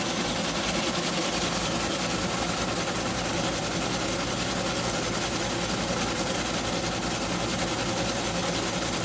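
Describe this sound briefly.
1923 Minneapolis steam traction engine running steadily on the belt, driving a threshing machine through oats.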